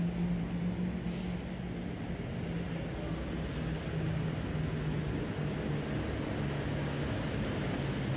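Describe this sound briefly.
Steady low rumble of nearby motor vehicles.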